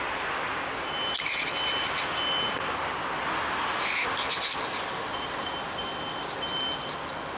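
EN57 electric multiple unit running slowly into the station platform with a steady rumbling hiss. A thin high squeal comes in twice, the second time broken up, and a few sharp clicks and crackles sound.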